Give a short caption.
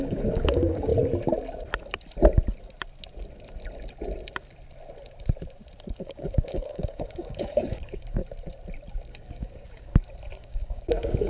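Underwater water noise picked up by a submerged camera: muffled gurgling and rushing water with many sharp clicks.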